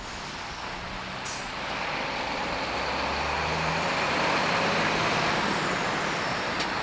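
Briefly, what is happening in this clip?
Iveco heavy diesel truck towing a hovercraft on a low-loader, its engine running as it drives by with other traffic.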